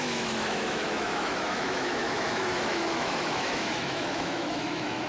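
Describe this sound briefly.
A pack of Outlaw Super Late Model stock cars' V8 engines running loud together, many engine notes overlapping and rising and falling in pitch as the cars pass and accelerate through the turn.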